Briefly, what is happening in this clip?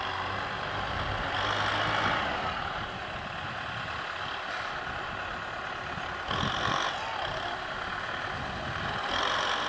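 Kubota M6040SU tractors' diesel engines running steadily as they pull disc harrows through a grassy field.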